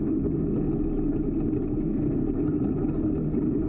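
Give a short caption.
Ultra4 off-road race car's engine running loud and steady while the car is under way, heard close up from a camera mounted on the car.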